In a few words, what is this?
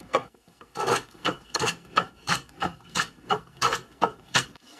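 wood plane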